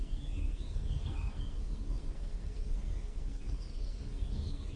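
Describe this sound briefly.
Outdoor nature ambience: a steady, faint insect buzz, with short high chirps scattered throughout.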